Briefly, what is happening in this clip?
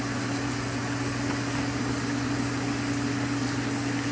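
Steady low electric motor hum that holds an even pitch throughout.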